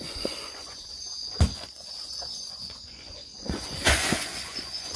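Insects trilling steadily in one high thin tone, with a few scattered knocks and rustles of people moving in the brush: one about one and a half seconds in, a cluster around the four-second mark, and one near the end.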